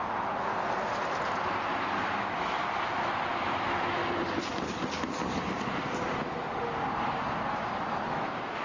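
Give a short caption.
Continuous traffic noise from lorries and cars passing on the road below, mostly a steady hiss of tyres with engines mixed in.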